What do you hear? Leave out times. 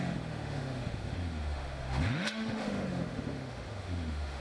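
C7 Corvette's 6.2-litre LT1 V8 idling.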